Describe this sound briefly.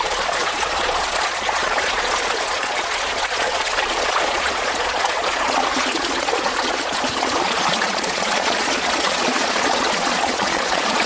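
Water rushing and splashing steadily down a narrow concrete channel and through a tyre-built vortex basin set in the flow.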